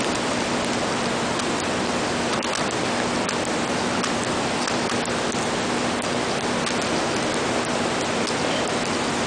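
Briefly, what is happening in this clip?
Budgerigar pecking and cracking seeds from a paper cup: small sharp clicks at irregular intervals.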